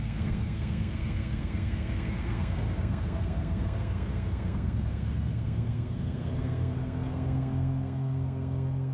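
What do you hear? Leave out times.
Small aircraft's engine drone heard inside the cabin, steady and loud, with a regular throbbing beat in the low end.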